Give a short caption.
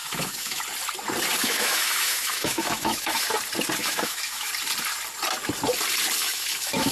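Running, trickling water with frequent sharp knocks and clatters over it, as of things being handled and washed in the water.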